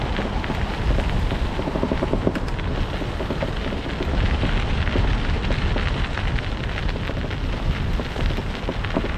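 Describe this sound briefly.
Steady rush and low rumble of wind on a bicycle-mounted camera's microphone while riding, mixed with tyre noise from the road surface.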